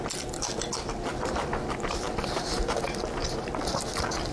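Close-miked mouth sounds of chewing sticky rice dumpling (zongzi), with many irregular sharp wet clicks and smacks of lips and tongue.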